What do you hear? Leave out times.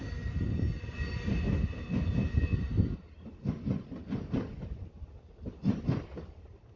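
Amtrak Superliner bilevel passenger cars rolling past close by, the wheels squealing in loud high screeches with steady whining tones.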